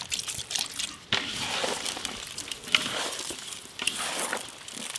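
Vinegar splashing onto masala-coated tuna chunks in a large aluminium pot, then wet, crackly squelching from about a second in as the pieces are mixed by hand.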